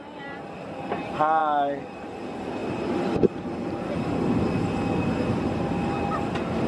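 Steady hum inside an airliner cabin, growing slightly louder over the last few seconds. A short burst of a voice comes about one and a half seconds in, and a single sharp click about halfway through.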